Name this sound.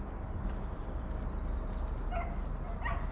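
dog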